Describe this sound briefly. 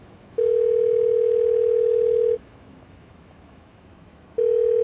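Telephone ringback tone.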